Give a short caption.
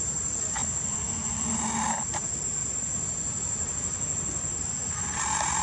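Steady high-pitched insect drone, over a low background rumble.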